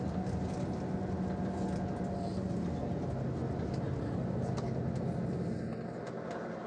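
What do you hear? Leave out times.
Bus engine and road noise heard from inside the cabin while climbing a mountain road.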